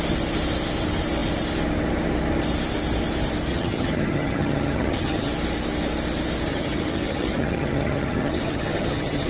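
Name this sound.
refrigerant hiss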